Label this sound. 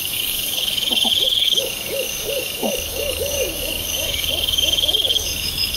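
insects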